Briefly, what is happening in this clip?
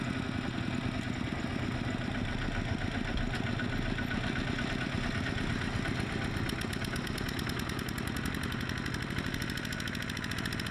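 Kubota two-wheel walking tractor's single-cylinder diesel engine running steadily under load as it pulls a trailer of rice sacks through mud.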